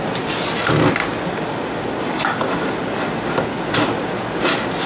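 Hands handling a plastic security camera on a table: a thump about a second in, a sharp click a little later and a few lighter knocks and ticks, over a steady low hiss.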